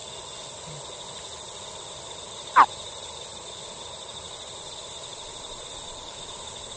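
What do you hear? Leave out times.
Evening lakeside ambience: a steady, high insect chorus.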